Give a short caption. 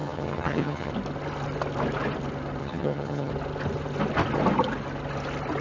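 Water lapping and splashing against the hull of a small boat, over a steady low hum, with scattered short clicks and knocks.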